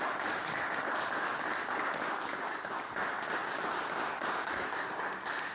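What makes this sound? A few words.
applause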